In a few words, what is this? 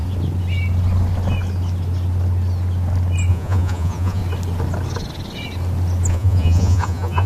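songbird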